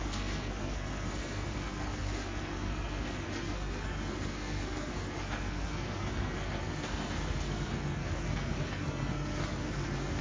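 Sawdust-processing machine of a wood pellet line running steadily while sawdust is shovelled into its feed hopper: a loud, even mechanical noise with a low hum and a steady tone underneath.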